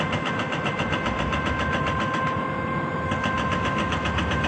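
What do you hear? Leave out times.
The diesel engine of a KCP truck-mounted concrete boom pump running steadily at raised speed to drive the boom hydraulics, with a fast, even pulsing and a steady high whine over it.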